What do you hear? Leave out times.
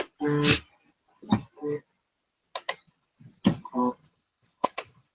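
Computer mouse clicks, mostly in quick double-click pairs, alternating with short, quiet single low notes played back by the Sibelius notation program as notes are entered and selected.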